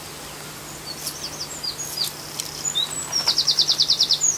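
High-pitched bird calls: scattered thin chirps and squeaks from about half a second in, a fast run of about ten quick notes near the middle, then a few more chirps.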